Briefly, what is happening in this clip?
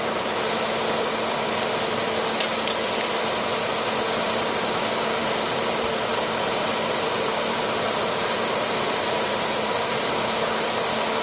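Fire engine's diesel engine running steadily at the fire scene: a loud, constant mechanical drone with a steady hum.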